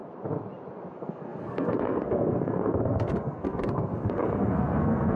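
Distant anti-aircraft gunfire and blasts over a city: a dense crackle of shots with several sharp cracks. It grows louder about two seconds in.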